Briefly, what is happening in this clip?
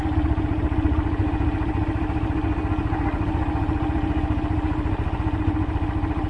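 Yamaha XTZ 125 motorcycle's single-cylinder four-stroke engine running.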